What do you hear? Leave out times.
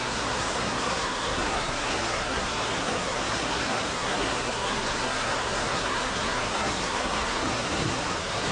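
Steady rushing of water, as on a water slide run.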